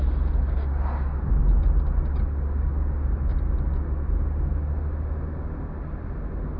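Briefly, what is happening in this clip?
Car driving along a town street, heard from inside the cabin: a steady low rumble of engine and road noise.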